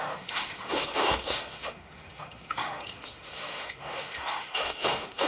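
Close-miked eating sounds: a string of short, noisy slurps of wide noodles in spicy soup, with chewing between them. The loudest slurps come about a second in and just before the end, where the broth is sipped straight from the bowl.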